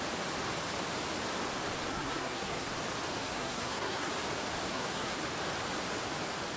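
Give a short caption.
Rushing water of a mountain waterfall and its rocky stream, a steady hiss.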